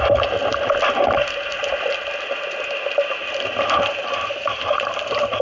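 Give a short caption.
Underwater noise picked up by a speargun-mounted camera.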